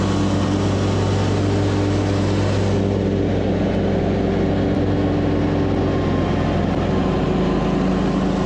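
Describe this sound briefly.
Commercial lawn mower's engine running steadily close up, a constant drone with a steady low hum.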